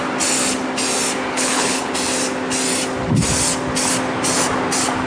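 Aerosol spray-paint can spraying in a dozen or so short hissing bursts, each under half a second, with brief gaps between.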